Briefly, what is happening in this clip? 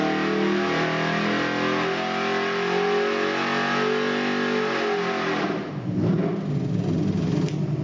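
Ford 427 Windsor stroker V8 on an engine dyno.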